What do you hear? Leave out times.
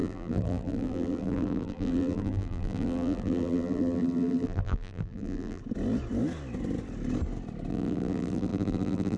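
Yamaha YZ250X two-stroke dirt bike engine revving up and falling off over and over as it is ridden along a trail.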